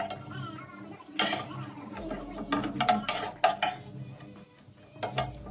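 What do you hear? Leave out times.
A metal spoon scrapes and clinks against a frying pan as pieces of liver are lifted out of the hot oil.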